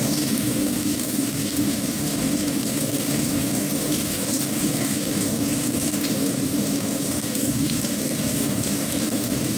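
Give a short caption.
Julienned ginger sizzling steadily in hot oil in a wok, frying on high heat.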